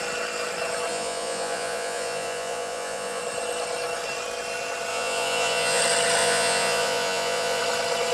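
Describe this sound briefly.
Small oil-extraction suction pump running with a steady motor hum and hiss, straining to pull oil out of the engine: not enough vacuum for the thick oil, so hardly any comes out.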